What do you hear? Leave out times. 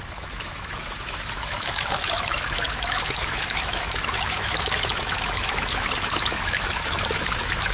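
Shallow floodwater trickling and splashing.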